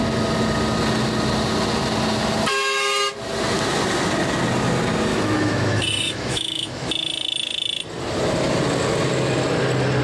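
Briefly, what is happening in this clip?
A procession of modern farm tractors, including JCB Fastracs, drives past one after another with diesel engines running steadily.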